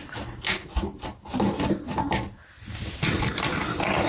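Light clicks and knocks of hard plastic being handled as the plastic mounting screws of a non-electric bidet attachment are loosened. A few scattered clicks come first, then a quicker run of them near the end.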